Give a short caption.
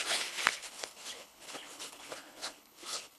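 Footsteps and rustling on dry ground: a scatter of soft, irregular crunches and clicks.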